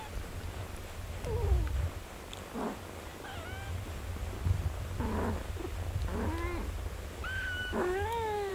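Newborn kittens mewing while nursing: a string of short, thin, high mews, the longest about eight seconds in, over a steady low rumble.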